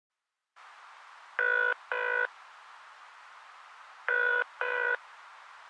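Telephone ringing heard down the line as if through a handset: two double rings, ring-ring, each pair a couple of seconds apart. They sit over a steady line hiss that starts just under a second in. The sound is thin, with no bass.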